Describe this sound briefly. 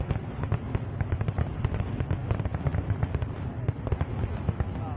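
Aerial fireworks display: a dense, continuous barrage of shell bursts, with rapid bangs and crackling over a low rumble.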